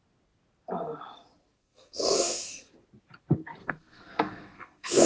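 Handling noise of the recording device as it is repositioned: two loud rustling puffs close to the microphone, with a run of small clicks and knocks between them.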